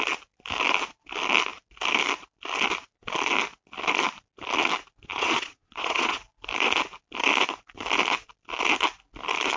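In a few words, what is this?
fingernail scratching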